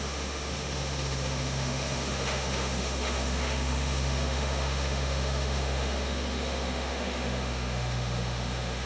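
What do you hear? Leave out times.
Caterpillar 257B compact track loader's diesel engine running steadily, its pitch shifting a few times as the machine works.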